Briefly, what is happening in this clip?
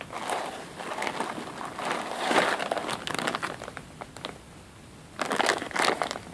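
Clear plastic zip-lock bags crinkling as they are handled, in irregular bursts.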